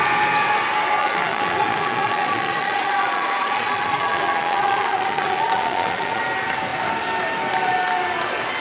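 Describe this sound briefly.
Live sound of a high-school basketball game in a gym: a basketball bouncing on the court under shouting voices of players and spectators.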